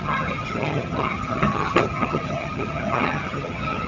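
Escalator running: a steady mechanical rumble and clatter from the moving steps, with a couple of sharp clicks about one and a half seconds in.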